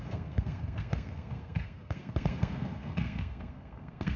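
Aerial firework shells bursting in quick succession: a dense run of sharp bangs and cracks over a continuous low rumble, with a louder burst about three and a half seconds in.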